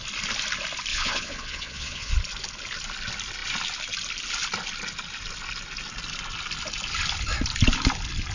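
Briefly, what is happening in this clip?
Water trickling steadily.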